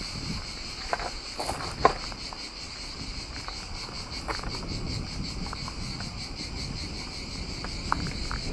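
Insects chirring outdoors, a faint, steady, high-pitched pulsing drone, with a few soft ticks over it.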